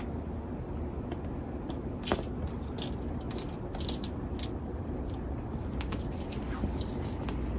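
A cat pawing and kicking at a feather wand toy on a woven bedspread: scattered light clicks and scratches of claws and feathers on the cloth, with one sharper click about two seconds in.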